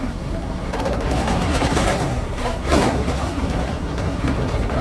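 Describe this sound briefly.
Off-road vehicle heard from inside the cabin while driving over rough ground.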